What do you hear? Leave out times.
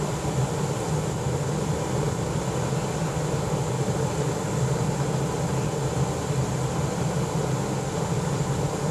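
Air blower running steadily, forcing air through a hose into a waste oil burner while wood burns inside to preheat it. A constant low hum with hiss over it.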